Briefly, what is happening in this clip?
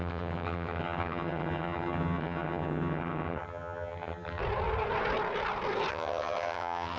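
Jet noise from Sukhoi Su-22 fighter-bombers flying past, loud and continuous.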